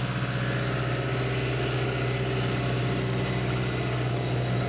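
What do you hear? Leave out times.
Diesel farm tractor engines running steadily while pulling mouldboard ploughs through wet, muddy ground.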